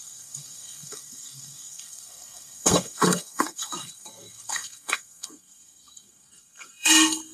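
Wooden spatula scraping and knocking against a non-stick frying pan as thick spinach paste is stirred: a cluster of short strokes about two and a half seconds in, then one louder, ringing knock on the pan near the end.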